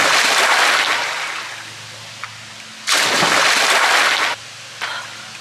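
A person jumping into a swimming pool: two big splashes, one at the start and one about three seconds later, each a sudden crash of water that washes away over a second or so.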